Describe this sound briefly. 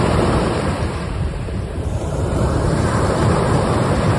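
Sea waves washing onto a rocky shore.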